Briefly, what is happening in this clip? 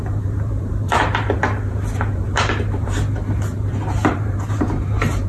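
Short plastic clicks and taps, about seven spread irregularly, as small tool bits and a screwdriver are handled and pressed into the moulded plastic holders of a Bosch tool-kit case.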